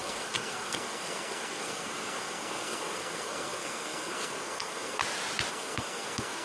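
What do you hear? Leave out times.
Stone pestle pounding red chilies and coarse salt in a stone mortar.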